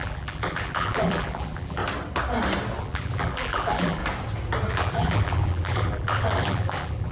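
Table tennis balls clicking off the table and off rubber paddles in a quick, irregular series, as a player loops backspin balls fed one after another during multi-ball practice. A steady low hum runs underneath.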